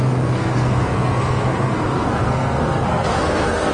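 Steady traffic noise from a queue of cars and pickups idling and creeping forward, with a low, even engine hum.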